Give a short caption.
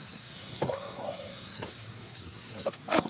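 A motor vehicle's engine running with a steady low hum, under irregular knocks and scuffs from footsteps and a handheld phone being moved about.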